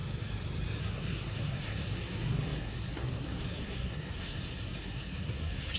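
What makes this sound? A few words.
vehicle engine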